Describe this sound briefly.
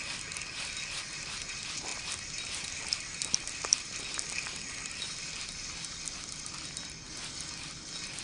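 Spinning reel cranked steadily on a fishing rod.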